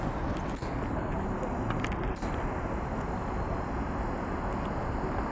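Steady outdoor background noise with a low rumble, and faint voices of people walking about.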